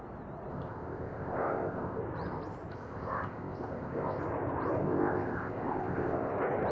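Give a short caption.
Loud jet noise from an F-4EJ Phantom II's twin J79 turbojets as the jet flies past.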